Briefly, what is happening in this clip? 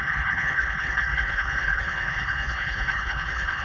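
Sound decoder of an HO-scale WalthersProto EMD GP35 model locomotive playing a running turbocharged diesel prime mover, with a steady low rumble under a high whine.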